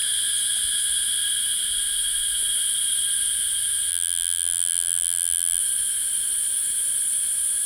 油茶園, 五城村 Yuchih Township - Cicada sounds
Cicada sounds
Binaural recordings
Sony PCM D100+ Soundman OKM II
Nantou County, Yuchi Township, 華龍巷43號, 5 May